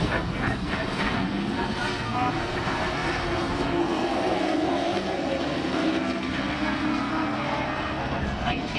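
Several autograss special race cars running together in a pack on a dirt oval, their engines revving up and down and overlapping.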